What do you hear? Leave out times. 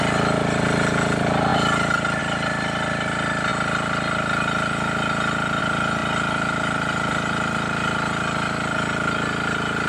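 Small diesel engine of a new water pump running steadily.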